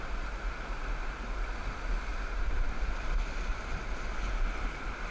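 Whitewater rapids rushing steadily around an inflatable raft, with wind rumbling on the microphone.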